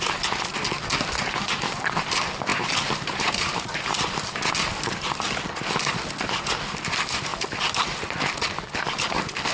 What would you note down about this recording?
Metabolic Studio Sonic Division Archives: Recording of mule hoofs taken during "100 Mules Walk the Los Angeles Aqueduct. Recorded with two Shure VP64 microphones attaches to either side of saddle on one mule